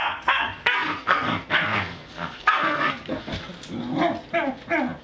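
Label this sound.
dog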